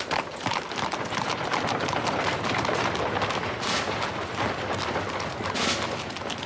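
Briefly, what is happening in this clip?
Horse hooves clip-clopping and carriage wheels rattling on cobblestones as a horse-drawn carriage passes, mixed with the footsteps of a group of boys running along the street.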